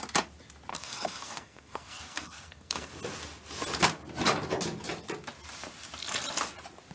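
Handling noise: scattered rustles, light clicks and knocks as the camera and the opened TV's metal chassis are handled, with one sharper knock about three and a half seconds in.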